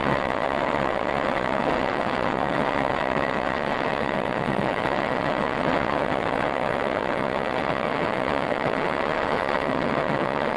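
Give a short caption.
Diesel locomotives running at a station.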